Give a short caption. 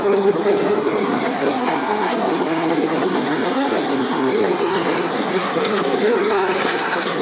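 Late model stock cars' V8 racing engines running hard on a short oval track: a steady, loud blend of several engines whose pitch rises and falls as the cars lap.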